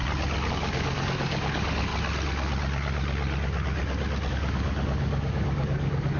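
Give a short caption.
River cruise boat's engine running with a steady low drone, under a rushing wash of noise.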